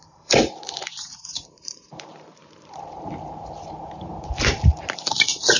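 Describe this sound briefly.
Hands squeezing, stretching and folding glossy slime dotted with small foam beads: irregular runs of wet crackling and popping, with a few single sharp pops and short quiet pauses.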